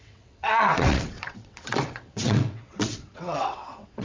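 A man's wordless vocal sounds, broken up by several thuds; the loudest thud comes about a second in.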